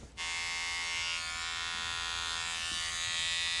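Electric razor buzzing steadily as it cuts through a full beard. It switches on sharply about half a second in and cuts off just before the end.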